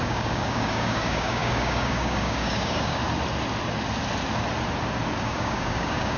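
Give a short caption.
Class 37 diesel locomotive's English Electric V12 engine running at a steady low note, with a steady wash of road traffic noise.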